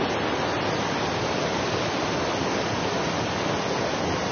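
Steady rushing noise of falling water from a tall waterfall, an even unbroken hiss across all pitches.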